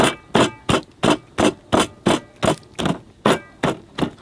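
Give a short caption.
A large serrated cleaver chopping raw meat and fat on a wooden board, mincing it by hand.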